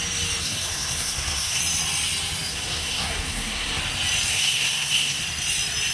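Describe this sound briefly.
Handheld angle grinder cutting metal, its high whine wavering up and down in pitch throughout.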